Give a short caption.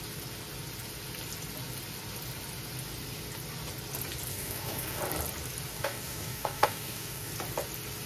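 Corn tortilla squares frying in hot vegetable oil in a nonstick pan.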